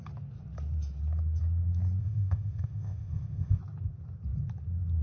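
A large dog licking and chewing at a lick mat pressed against a wire crate: scattered short wet clicks and smacks, over a low rumble of wind on the microphone.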